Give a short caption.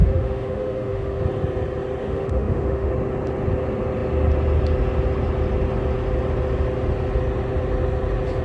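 Lasko CT32791 ceramic tower space heater running.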